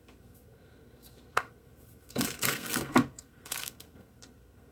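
A single sharp click, then clear plastic wrapping on a makeup brush crinkling in several short rustles as it is handled.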